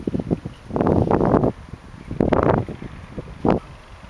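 A pack of sled dogs eating from steel food bowls, heard as about four short, noisy bursts, the last one sharp.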